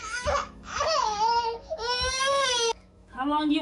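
A nine-month-old baby girl crying and fussing in a string of high-pitched wails, the longest held for about a second before it breaks off for a moment near the end. She is crying to be picked up and carried.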